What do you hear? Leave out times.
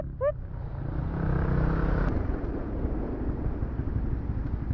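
2018 Honda CB150R's single-cylinder engine running under way in traffic, with wind noise over the mic. The engine note rises briefly several times as it revs, and there are a couple of short clicks.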